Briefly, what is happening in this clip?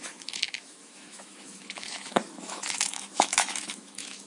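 A cat scrabbling and scratching on a fabric sofa cover while wrestling a fur toy mouse.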